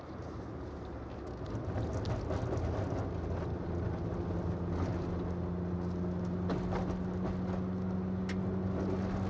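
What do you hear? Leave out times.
Vehicle engine and road noise while driving uphill.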